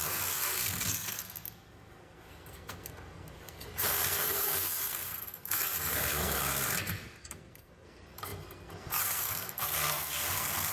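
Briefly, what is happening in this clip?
Cordless ratchet with a 3/4-inch socket running nuts down onto bolts.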